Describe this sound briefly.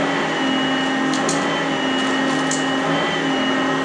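Oreck upright vacuum cleaner running steadily with a whine, with scattered clicks and crackles as crunchy debris is sucked up off a rug.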